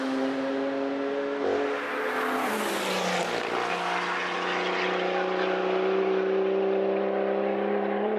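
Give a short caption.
BMW cars driven hard on a race track, passing one after another; their engine notes climb and fall as they change gear and go by, with some tyre noise.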